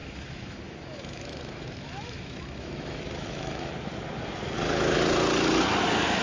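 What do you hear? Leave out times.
A pack of racing go-karts passing on the track, their small engines buzzing.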